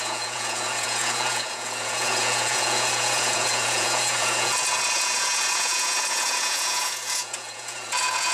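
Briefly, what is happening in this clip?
Vertical metal-cutting bandsaw running and cutting through a metal plate: a steady motor hum under the blade's continuous hiss.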